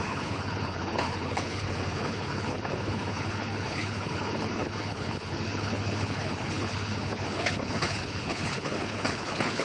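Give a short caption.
Passenger coaches of a moving train heard from an open coach window: a steady rumble of steel wheels on the rails, with frequent clicks as the wheels pass over rail joints.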